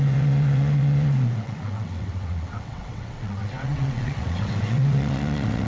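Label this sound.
truck engine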